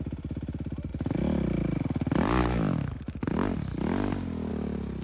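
Suzuki dirt bike engine idling, then revved up and down several times as its studded rear tyre spins and digs in deep snow.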